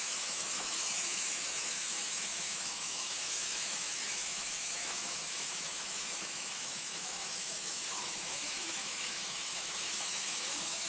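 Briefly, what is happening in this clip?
Raw chicken pieces frying in hot oil and masala in a kadai.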